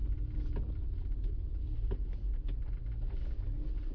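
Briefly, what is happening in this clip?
Toyota Land Cruiser's engine running low and steady in four-wheel-drive low range, heard from inside the cab, with scattered knocks and rattles from the truck over the rough snowy trail.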